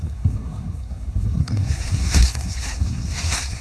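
Wind rumbling on the microphone, joined about two seconds in by a louder, uneven rustling hiss.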